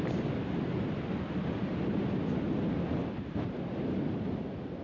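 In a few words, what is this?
ship horn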